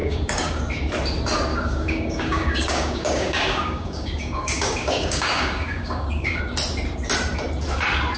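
Scattered light clicks and clinks of hand tools and metal parts being handled on an engine during assembly, irregularly spaced, over a steady low hum.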